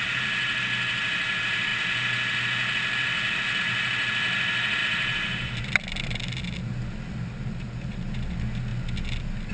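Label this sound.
car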